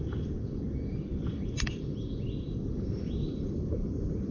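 Open-water outdoor ambience: a steady low rumble with faint birds chirping now and then, and one sharp click a little under two seconds in.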